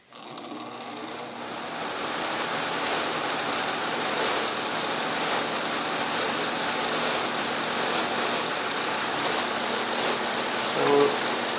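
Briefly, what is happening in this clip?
A few clicks and knocks as a bathroom exhaust fan's motor and plastic blower wheel are handled.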